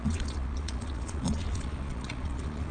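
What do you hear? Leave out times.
Wet, sticky slime being kneaded and squeezed by hand in a glass bowl of activator while it is still setting: squelching with many scattered sticky pops and clicks.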